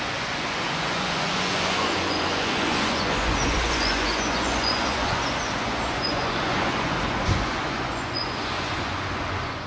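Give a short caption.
Steady outdoor hiss of distant city traffic, with faint, short, high songbird chirps now and then.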